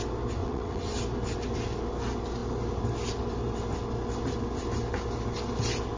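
Charcoal sketching on drawing paper: short, irregular scratching strokes, about one or two a second, over a steady low hum.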